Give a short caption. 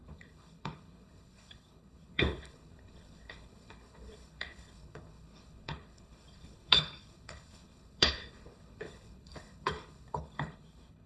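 Wooden rolling pin working bread dough flat on a silicone baking mat.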